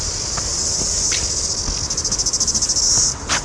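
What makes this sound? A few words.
insects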